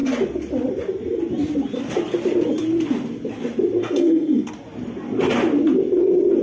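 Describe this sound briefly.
Danish tumbler pigeons cooing over and over, low coos that rise and fall in pitch.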